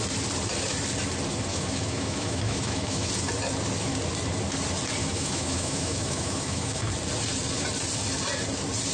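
Whole fish frying in hot oil in a wok, a steady sizzle, with a few sharp clinks of a metal utensil against the pan as the fried fish are lifted out.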